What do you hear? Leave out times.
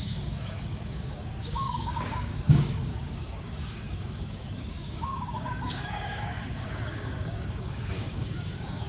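Steady high-pitched drone of insects.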